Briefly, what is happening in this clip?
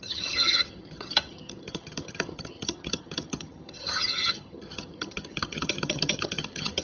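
Metal spoon stirring thick pancake batter in a mixing bowl, scraping and clicking against the bowl's sides as extra milk is worked in to loosen the batter.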